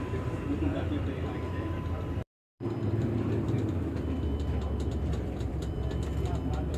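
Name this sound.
bus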